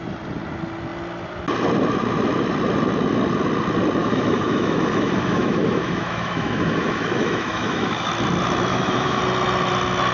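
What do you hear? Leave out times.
Kubota M6040SU tractor's diesel engine running steadily under load as it pulls a rotary tiller through wet paddy mud.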